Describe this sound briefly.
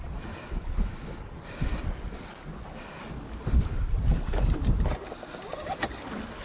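Wind buffeting the microphone in uneven gusts, over the wash of choppy sea against the boat.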